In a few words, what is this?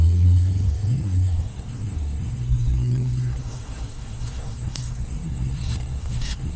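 rumble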